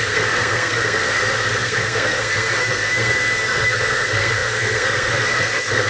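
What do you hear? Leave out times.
Harsh noise wall: a very loud, unchanging wall of heavily distorted static with no breaks, a thin steady high tone riding on top and a steady low rumble underneath.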